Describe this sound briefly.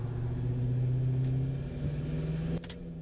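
Supercharged 5.7 Hemi V8 pickup engine heard from inside the cab: it cruises steadily.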